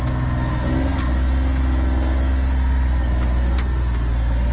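Kawasaki Mule Pro FXR side-by-side's three-cylinder engine running steadily as the machine drives along a rough trail, with a few light knocks over the engine hum.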